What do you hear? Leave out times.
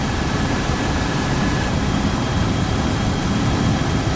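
Rally engines running steadily in race footage.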